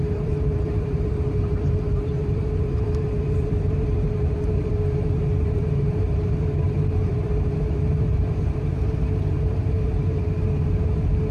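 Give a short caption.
Airbus A380 cabin noise while taxiing: a steady low rumble from the engines at low power.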